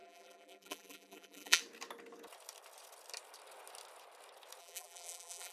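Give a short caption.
A wood chisel paring shavings out of a half-lap joint in softwood: quick scraping and slicing strokes, with two sharp knocks.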